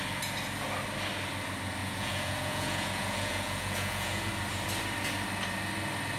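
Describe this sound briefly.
Steady hum of running machinery.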